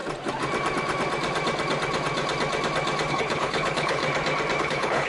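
Juki electric sewing machine running at a steady speed: a rapid, even clatter of stitches over a steady motor whine. It starts just after the beginning and stops about half a second before the end.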